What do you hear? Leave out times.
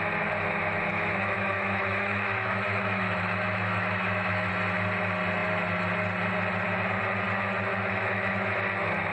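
GAUI QuadX quadcopter's electric motors and propellers buzzing steadily in flight, heard from on board. Their pitch wavers up and down as the throttle changes.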